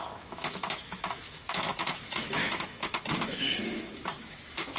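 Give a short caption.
Small, irregular metallic clicks and taps of a cotter pin being fitted through the clevis pin joining an air brake chamber's pushrod to the slack adjuster, worked in by hand and tool.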